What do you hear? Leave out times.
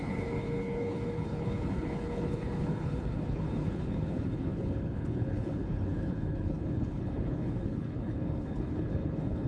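Airbus A320's jet engines heard inside the cabin: a loud, steady rumble with an engine whine.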